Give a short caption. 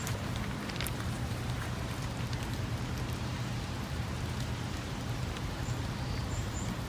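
Outdoor ambience: an even hiss over a steady low hum.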